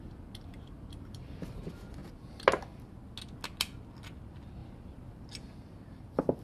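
Scattered light clicks and taps of small metal carburettor parts being handled and set down on a workbench, the sharpest a little over two seconds in.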